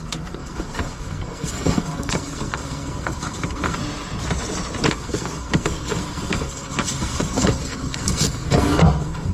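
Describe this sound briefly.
Irregular clicks, taps and light clatter of hands and tools working on a vehicle while a fuel hose is routed.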